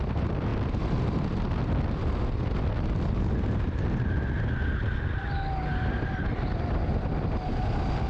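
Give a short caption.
Go-kart lapping at speed.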